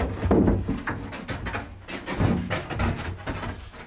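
A shower base being pulled out of its alcove and tipped up on edge: irregular knocks, bumps and scrapes as it shifts against the plywood subfloor and wall studs, with a sharp knock near the end.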